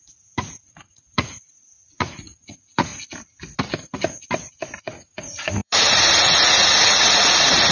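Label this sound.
compressed air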